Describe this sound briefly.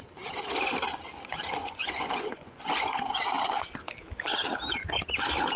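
Toy 4x4 RC rock crawler's electric motor and gearbox whining in stop-start bursts as it is driven over cracked dry mud, the pitch shifting with the throttle.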